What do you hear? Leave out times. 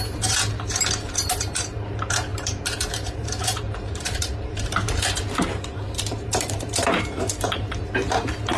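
Oregon 73EXL saw chain being fitted around a chainsaw's solid bar and drive sprocket: metal links clinking and rattling against the bar.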